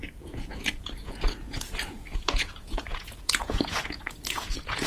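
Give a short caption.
Close-miked chewing and wet mouth sounds of someone eating soft chocolate cake and ice cream, a steady run of small sharp clicks with no talking.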